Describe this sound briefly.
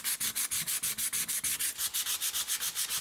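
Sandpaper rubbed by hand in quick back-and-forth strokes over hardened filler on a small metal vise part.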